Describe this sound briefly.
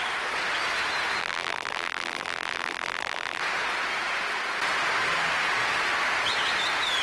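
Concert-hall audience applauding steadily after an orchestral performance, with a few short high whistles.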